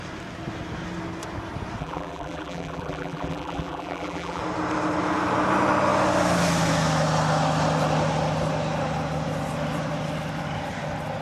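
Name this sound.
road vehicle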